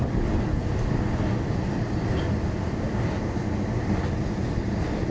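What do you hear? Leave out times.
Diesel freight locomotive approaching and passing close by.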